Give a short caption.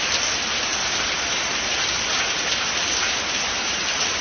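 Steady rain falling: a constant hiss of rain on surfaces, with individual drops ticking through it.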